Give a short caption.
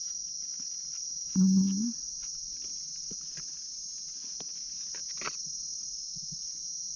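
Insects droning steadily at a high pitch, with scattered small clicks and rustles.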